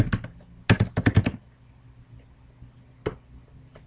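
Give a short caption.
Typing on a computer keyboard: several quick bursts of keystrokes separated by short pauses.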